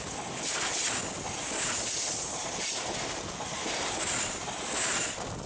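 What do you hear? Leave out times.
CPTM electric commuter train passing directly over the rails, heard from beneath it.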